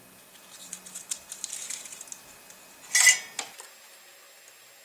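Light clicks and taps of hands handling a circuit board and soldering tools, then one louder, brief metallic scraping clatter about three seconds in.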